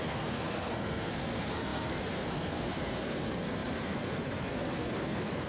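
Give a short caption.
Whitewater rapids of a river waterfall rushing steadily over rocks, the river running high and fast.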